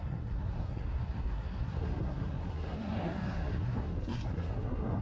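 Wind buffeting the microphone of a camera on a moving bicycle, a steady rumble mixed with road noise. Two sharp knocks come near the end, about a second apart.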